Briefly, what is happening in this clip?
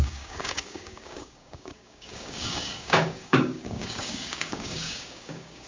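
A few knocks and rubbing sounds from handling.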